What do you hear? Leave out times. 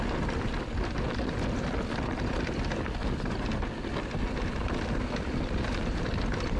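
Wind on the microphone and the rattle of a Scor 4060 Z ST electric mountain bike running over rough dirt singletrack: tyre roar with a dense stream of small knocks and clatters from the bike, steady throughout.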